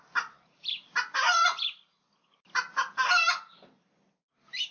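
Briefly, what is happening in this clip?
Chicken clucking and cackling.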